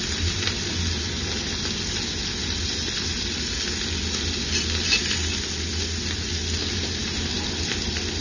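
Slices of queso de rancho frying in a little oil in a nonstick pan, a steady sizzle on lowered heat. A couple of light knocks about four and a half seconds in.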